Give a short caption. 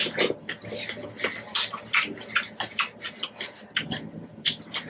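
Close-up mouth sounds of eating a juicy peach: irregular wet smacks and clicks of biting and chewing.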